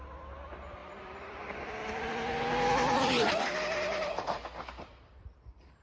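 Speed-run RC car with a Castle 1721 2400kv brushless motor passing at high speed: a motor and drivetrain whine grows louder, drops sharply in pitch as it goes by about three and a half seconds in, then fades away. A few sharp knocks come just after it passes.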